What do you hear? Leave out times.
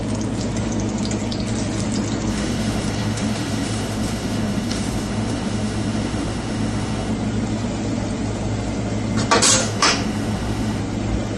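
Ripe plantain slices (maduros) frying in oil in a skillet, a steady sizzle.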